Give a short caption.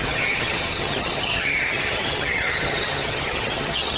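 Several birds singing in the pre-dawn chorus.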